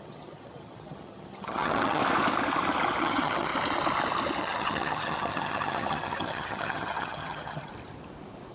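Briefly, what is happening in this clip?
Water pouring in a steady rushing stream.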